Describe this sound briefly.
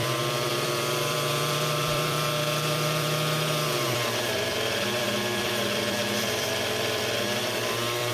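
A steady hiss.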